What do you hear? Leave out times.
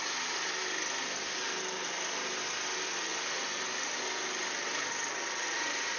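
Homemade well-drilling rig running steadily: an electric motor driving a gearbox that turns the drill pipe, a constant mechanical drone with a steady whine.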